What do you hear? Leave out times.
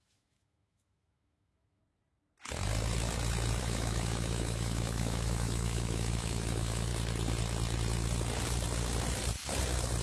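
A few faint clicks.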